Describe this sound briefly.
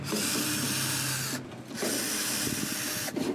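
Cordless drill-driver backing out the screws of an air-conditioner condensing unit's service panel.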